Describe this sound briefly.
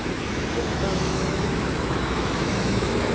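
A car approaching on the road.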